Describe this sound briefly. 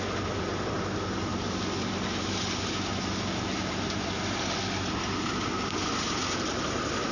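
AM mini combine thresher running steadily while threshing mung bean, powered by a Massey Ferguson 241 DI tractor: a dense, even mechanical rattle and roar with a steady high whine and a low engine hum underneath.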